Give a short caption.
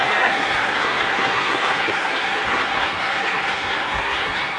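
Audience applauding in a gymnasium.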